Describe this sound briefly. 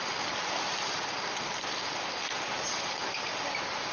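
Steady outdoor insect chorus: a continuous high-pitched trill.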